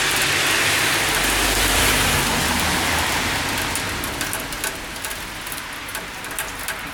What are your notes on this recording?
Snow is melting. Water dripping from the gutter pipe. Few cars passing by through empty street.